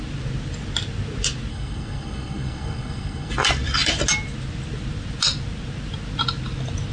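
Scattered sharp clicks and taps of small plastic and metal parts being handled and fitted on a model locomotive's chassis, the loudest a little past the middle.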